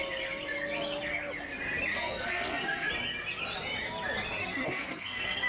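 Several caged songbirds singing at once, a dense mix of chirps, trills and whistles, with a white-rumped shama (murai batu) singing among them. A single sharp knock about five seconds in.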